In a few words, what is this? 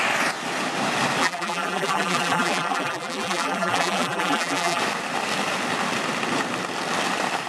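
firecracker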